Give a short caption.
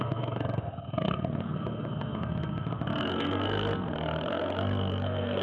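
Chinese 150cc dirt bike's single-cylinder engine revving hard while its rear wheel spins in snow.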